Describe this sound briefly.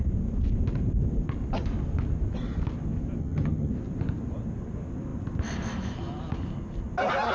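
Basketball bouncing and slapping on an outdoor asphalt court: scattered sharp thuds at uneven intervals, over a steady rumble of wind on the microphone.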